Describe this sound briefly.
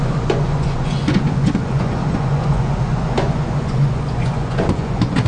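Steady low hum of kitchen equipment, with scattered sharp clicks and light knocks of clear plastic tray lids and containers being handled.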